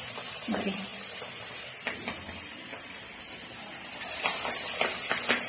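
Marinated chicken pieces deep-frying in hot oil, a steady high sizzle with scattered crackles that swells louder about four and a half seconds in.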